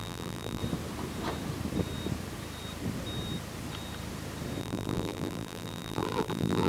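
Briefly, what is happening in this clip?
Off-road 4x4's engine running at low revs as it crawls through a gully.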